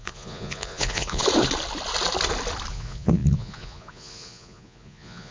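Small northern pike splashing at the surface beside the boat as it is worked off the lure. About three seconds in there is a single sharp knock, the loudest sound.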